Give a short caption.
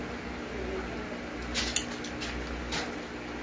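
Close-up eating sounds: crunchy bites and chewing of a crispy fried pork chop, irregular crackling crunches.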